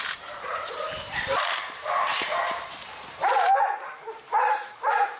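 Dogs barking in short repeated barks, the three loudest close together in the second half.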